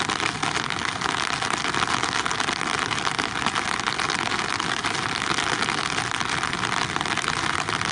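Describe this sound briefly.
Steady rain, a dense even hiss with fine crackling drops; no engine or propeller sound stands out above it.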